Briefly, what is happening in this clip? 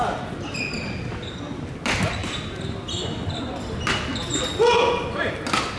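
Badminton hall din: a steady run of sharp racket-on-shuttlecock strikes and footfalls from several courts, under a background of overlapping voices, echoing in a large gym.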